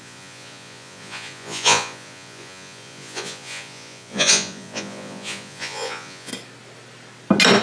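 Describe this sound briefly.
Glazed ceramic Fiestaware plates and bowls clinking and knocking as they are set down into a wooden peg drawer.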